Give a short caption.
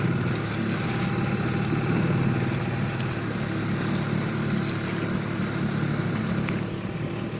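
Outboard motor pushing a PVC inflatable boat, running steadily at a constant pitch.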